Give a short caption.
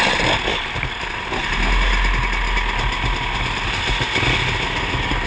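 Several dirt bike engines idling and running together, with a steady low rumble.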